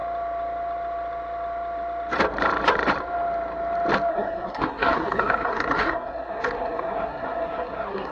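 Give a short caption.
37-ton hydraulic log splitter running with a steady whine while its ram forces a large ash round through a six-way wedge. The wood cracks and splinters in several bursts as it splits apart.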